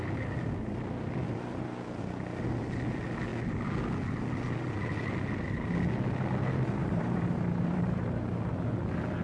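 Dense, rumbling drone of a dark ambient track: a continuous noisy roar with low steady hum tones that swell a little past the middle, and a faint high steady tone above.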